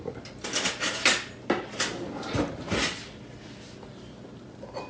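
A metal spoon clinking and scraping against a cast iron Dutch oven and a bowl as a portion is served: a handful of short, sharp clinks and scrapes in the first half, then quieter with a few faint ticks near the end.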